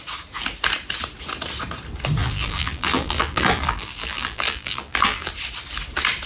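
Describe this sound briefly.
Tarot deck being shuffled by hand: a faint run of irregular card flicks and slaps.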